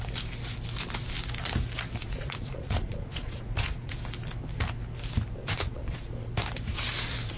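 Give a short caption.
Foil-wrapped trading card packs crinkling and crackling as they are handled and stacked, in irregular small crackles, over a steady low hum.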